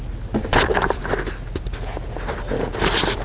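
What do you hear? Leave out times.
Handling noise.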